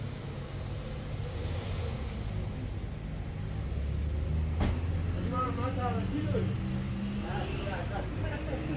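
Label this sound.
vehicle engine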